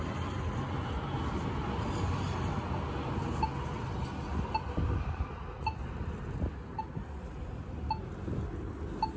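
Street noise of a Valley Metro light rail train and cars moving through an intersection, a steady rumble. From about three and a half seconds in, a short high ping repeats about once a second.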